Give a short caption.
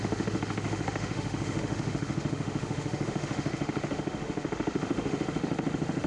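Tandem-rotor Boeing Vertol CH-46 Sea Knight-type helicopter lifting off and climbing with a long line beneath it. Its two rotors beat rapidly and steadily over its running twin turboshaft engines, loud throughout.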